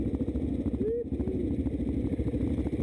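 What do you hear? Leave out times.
Single-cylinder supermoto motorcycle engines idling at a standstill, with a steady, even pulse of firing strokes.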